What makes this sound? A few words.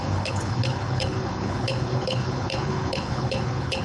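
tapping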